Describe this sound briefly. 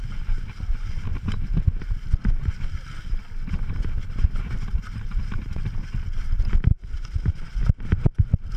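Mountain bike clattering and rattling over rocks and roots on a rough trail descent, picked up by a camera riding on the bike, over a steady low rumble of ride noise.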